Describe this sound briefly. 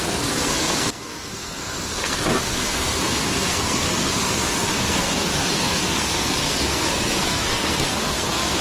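Steady rush of water from a small creek cascade spilling into a pool.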